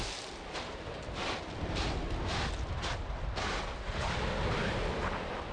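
Footsteps crunching on shingle pebbles, about two a second, under heavy wind buffeting the microphone.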